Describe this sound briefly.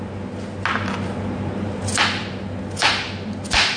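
Kitchen knife chopping a sweet potato on a plastic cutting board.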